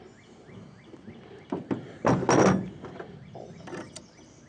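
Light clicks of metal hardware being handled, with one louder short scrape about two and a half seconds in, as steel washers are slid onto a threaded axle.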